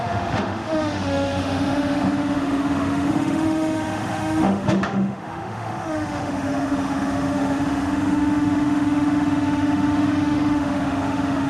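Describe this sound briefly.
1997 Komatsu PC220LC-6LE long-reach excavator working: its diesel engine runs under load with a whining hydraulic pump whose pitch shifts a few times as the boom and arm move. A few sharp clicks stand out over the running machine.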